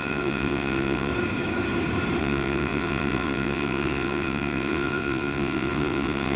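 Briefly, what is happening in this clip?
A long string of narrow-gauge coal hopper wagons rolling past with a steady rumble of wheels on rail. Steady high-pitched wheel squeal rings over it throughout.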